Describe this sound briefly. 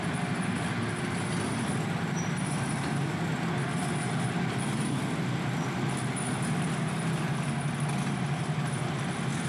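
Steady low engine rumble with a hiss of vehicles boarding a ferry's car deck, as the motorcycle rides on.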